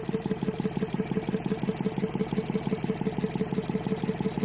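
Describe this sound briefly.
Yanmar three-cylinder marine diesel engine idling with an even pulsing beat.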